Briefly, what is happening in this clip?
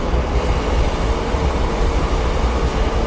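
John Deere combine running steadily while harvesting soybeans: a continuous engine-and-machinery drone with a steady hum.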